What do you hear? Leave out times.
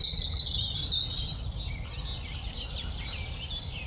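Small birds singing, a busy mix of short chirps and trills.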